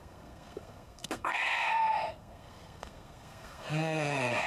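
A man slurps a sip of hot sake from a glass cup, a short hissing slurp with a couple of clicks just before it, then lets out a long falling "aah" of satisfaction near the end.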